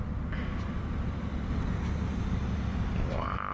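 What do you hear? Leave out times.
Steady low rumble of a motor vehicle engine idling.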